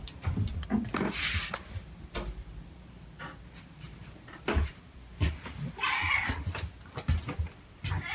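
Domestic tabby cat meowing twice at a closed door, asking to be let through: one call about five and a half seconds in and a second, arching call near the end. Before the calls there are a few taps and a short rustle, the loudest of them about one and a half seconds in.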